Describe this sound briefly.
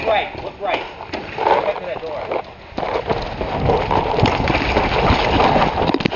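Footsteps and gear rattle as a paintball player moves across the field, with faint voices.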